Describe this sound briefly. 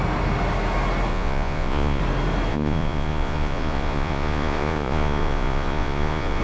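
CLAAS Axion 930 tractor's six-cylinder diesel engine running steadily.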